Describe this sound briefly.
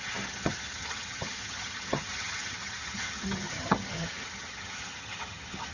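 Ground turkey frying in a large skillet, a steady sizzle.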